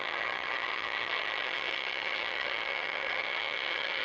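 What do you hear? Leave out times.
Four Pratt & Whitney TF33 turbofans of an E-3A Sentry AWACS running at taxi power: a steady jet rumble with a high whine, growing a little louder as the aircraft taxis and turns toward the listener.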